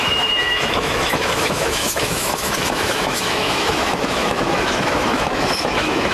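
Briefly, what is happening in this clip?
Railroad passenger coaches and cabooses rolling past close by, their wheels clattering on the rails.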